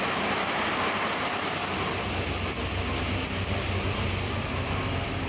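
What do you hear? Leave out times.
A 632-cubic-inch big-block Chevrolet V8 marine engine idling steadily at about 1,000 rpm on an engine dynamometer.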